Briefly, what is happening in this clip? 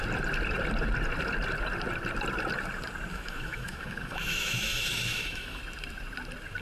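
Scuba diver breathing through a regulator underwater.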